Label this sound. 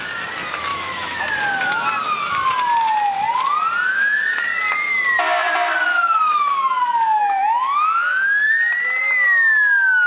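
siren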